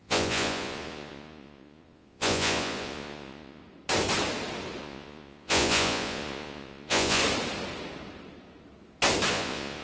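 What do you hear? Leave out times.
AR-15 rifle firing single shots in slow semi-automatic fire.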